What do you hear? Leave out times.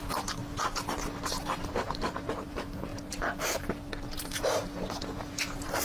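Close-miked eating of braised pig tails: irregular wet chewing, sucking and lip-smacking clicks.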